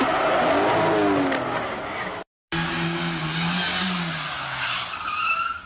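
A loud rushing noise with a tone falling in pitch as a truck sweeps past a dashcam car; then, after a brief cutout, a saloon car's engine revving as it drifts, with a high tyre squeal near the end.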